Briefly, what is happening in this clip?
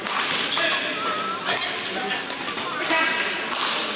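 Badminton rallies: rackets striking the shuttlecock again and again, with players' feet on the court, over crowd voices in a large hall.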